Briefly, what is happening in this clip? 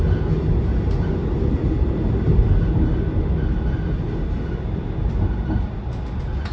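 Seoul Subway Line 4 train heard from inside the car: the steady low rumble of wheels and running gear as it runs along.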